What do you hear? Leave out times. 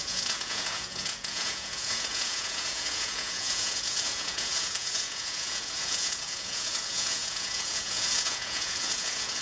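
Electric arc welding on a metal leg of a square-tubing frame.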